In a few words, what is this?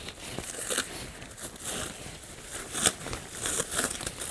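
packaging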